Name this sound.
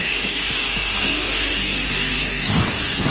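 cordless drill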